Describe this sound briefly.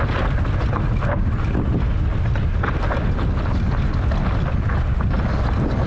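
Enduro motorcycle riding along a trail: the engine running steadily under heavy wind noise on the microphone.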